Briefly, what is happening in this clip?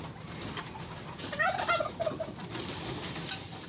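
A flock of young racing pigeons cooing steadily while they feed, with wing flaps and many light clicks of beaks pecking grain.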